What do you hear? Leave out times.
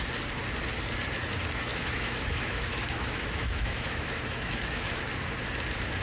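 HO scale model freight train rolling along the track: a steady hiss of the cars' wheels on the rails.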